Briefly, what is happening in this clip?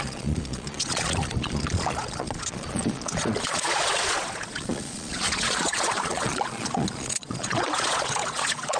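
A hooked redfish thrashing and splashing at the water's surface beside a small boat, in irregular noisy surges with many short clicks.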